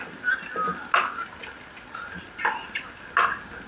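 Pickleball rally: paddles striking the hard plastic ball, four sharp pops at uneven intervals, the loudest about a second in and near the end.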